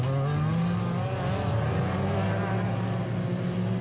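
Engines of a pack of hatchback dirt-track race cars running hard at racing speed, one engine rising in pitch during the first second and then holding steady.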